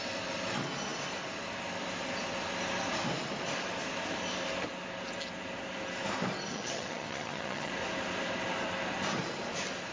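Bench drill press running with a steady hum while its bit cuts into small aluminium parts, with a continuous hiss and squeal from the cut. Short metallic clinks come every second or two.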